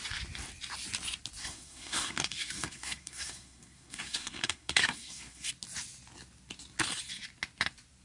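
Glossy pages of a photo book being turned by hand: paper rustling and flipping in irregular short swishes and snaps, the sharpest about halfway through and again near the end.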